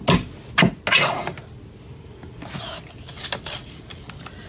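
Paper trimmer cutting a thick cardstock cover: a few sharp clicks in the first second, a short scraping rasp of the blade about a second in, then faint rustling and light ticks.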